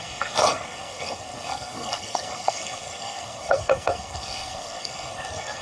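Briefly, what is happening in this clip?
Wooden spoon stirring chunks of meat in a pot over a wood fire, with the meat sizzling steadily.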